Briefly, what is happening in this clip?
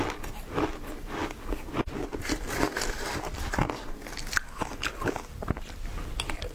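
Shaved ice dusted with matcha and milk powder being bitten and chewed, a dense, continuous crunching and crackling, picked up close by a clip-on microphone.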